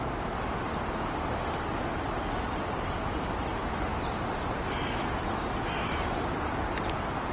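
A few short calls from hooded crows, in the second half, over a steady low background rush.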